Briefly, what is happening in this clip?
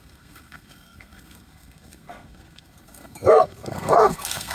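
Large livestock guardian dog barking.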